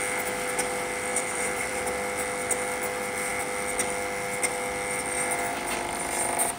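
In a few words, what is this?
actuator motor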